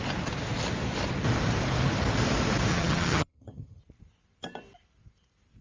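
Steady rushing of a fast mountain stream, with a knife chopping wild leeks on a steel tray a few strokes a second. The rushing cuts off suddenly about three and a half seconds in, leaving a quiet stretch with faint clicks and a single sharp knock.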